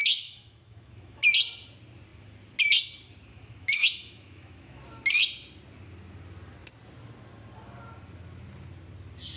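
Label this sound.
lovebird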